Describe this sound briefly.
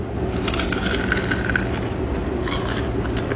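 Steady low electrical hum of room tone.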